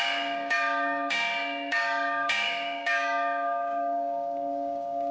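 A single church bell rung by hand from a rope, tolling for a funeral. It is struck six times about every 0.6 s, then the strokes stop about three seconds in and the bell hums on.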